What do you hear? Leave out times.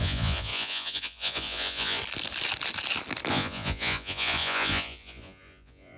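A sports card pack wrapper being torn open and crinkled by hand.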